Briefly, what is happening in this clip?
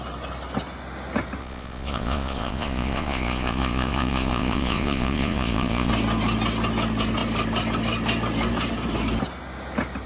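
Heavy diesel engine of earthmoving machinery running hard, with metallic clatter over a steady low drone.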